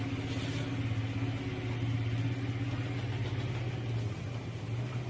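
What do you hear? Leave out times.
A steady low mechanical hum, like a motor running, with a few faint clicks of eating by hand.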